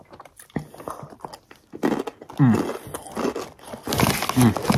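Close-up crunching and chewing of Takis Nitro rolled tortilla chips, mixed with the crinkle of the plastic chip bag as a hand reaches into it. The crunching is sparse at first and grows busier after about two seconds.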